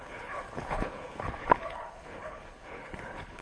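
Slow footsteps crunching in deep snow and brushing through snow-laden branches, with irregular rustles and soft knocks and one sharper snap about one and a half seconds in.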